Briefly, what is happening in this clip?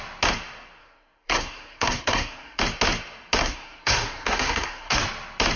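Tap-dance taps, sharp metallic strikes each trailing a long echo.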